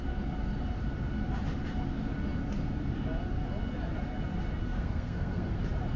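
Night city street ambience: a steady low urban rumble of distant traffic, with faint voices of people nearby and a few faint clicks.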